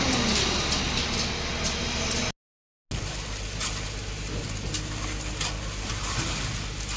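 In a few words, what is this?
concrete pump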